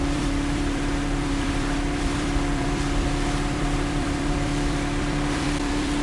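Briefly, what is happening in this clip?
A motorboat's engine running at a steady cruising speed, one constant hum, with wind and water rushing past the open boat.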